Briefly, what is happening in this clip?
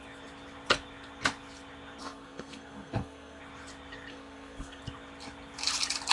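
A few sharp clicks.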